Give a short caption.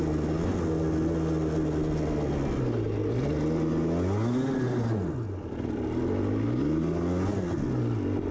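Yamaha Blaster's two-stroke single-cylinder engine running under load on a dirt trail, its note rising and falling again and again with the throttle.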